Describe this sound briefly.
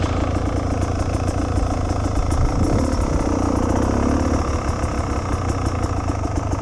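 Off-road motorcycle engine running loud and steady while the bike is ridden.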